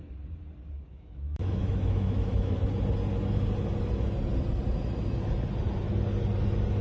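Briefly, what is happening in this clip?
Engine of a 1967 Ford F250, an inline-six (a 300 cubic inch.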